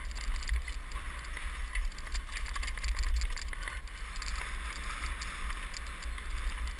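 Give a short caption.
Wind rushing over a helmet-mounted camera and knobbly tyres rolling on a dirt trail during a fast mountain-bike descent, with frequent low thuds from bumps and roots.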